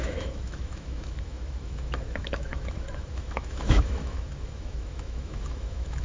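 Small scattered clicks and taps of fingers handling a gummy eyeball jelly close to the microphone, with one louder knock about four seconds in, over a steady low rumble.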